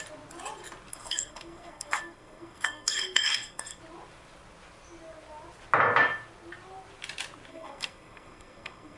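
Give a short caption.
A metal spoon clinking and scraping against a small ceramic bowl and a tray as candied fruit cubes are scooped out and spread on parchment paper.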